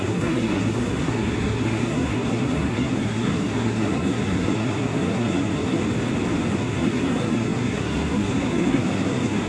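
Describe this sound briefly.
Jet airliner cabin noise in flight: a steady engine drone and airflow roar with a constant low hum, heard from a window seat inside the passenger cabin.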